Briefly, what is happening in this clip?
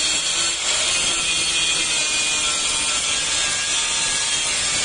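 Angle grinder with its cutting disc grinding a bevel along the edge of a ceramic tile: a steady, high hiss of the spinning disc cutting into the tile.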